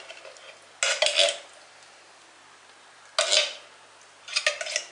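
A metal fork scraping and clinking inside an open tin can as canned jack mackerel is pried out. The clinks come in three short bursts: about a second in, past three seconds in, and near the end.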